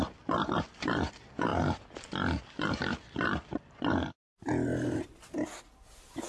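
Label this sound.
pig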